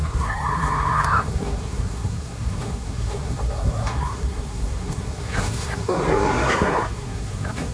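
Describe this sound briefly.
Silkie chickens clucking softly while foraging.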